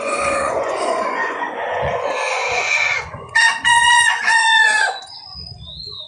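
Roosters crowing: a long, rough crow over the first three seconds, then a louder cock-a-doodle-doo in three parts from about three and a half to five seconds in.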